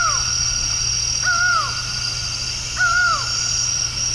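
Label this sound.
laughing falcon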